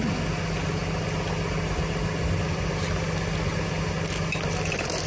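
An engine idling steadily, with a few faint clicks near the end.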